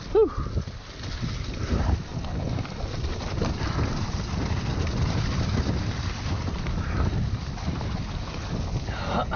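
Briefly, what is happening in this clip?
Mountain bike ridden along a muddy, leaf-covered woodland trail: steady wind noise on the camera microphone over the rumble of tyres on the dirt, with a few brief knocks from the bike.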